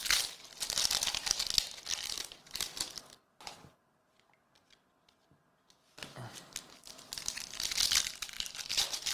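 Foil trading-card pack wrappers being torn open and crinkled by hand, in two bouts of dense crackling with a quiet pause of about two seconds between them.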